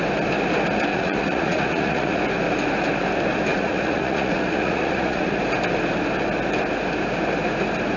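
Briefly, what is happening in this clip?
Heavy rain pouring steadily, a dense even hiss with scattered small ticks of drops striking.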